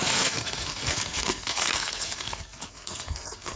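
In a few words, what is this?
plastic wrap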